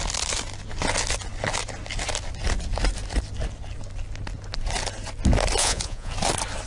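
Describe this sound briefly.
A kitten chewing and crunching a small whole raw fish, with many irregular crunches as it bites through the flesh and bones.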